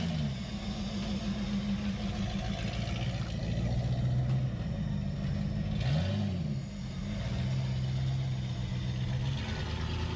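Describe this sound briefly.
Off-road 4WD truck's engine running under load and being revved up and down several times, each rev rising and falling in pitch.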